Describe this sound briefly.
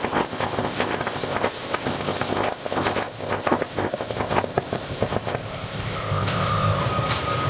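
Motorcycle on the move: rushing wind over the microphone with the engine running underneath.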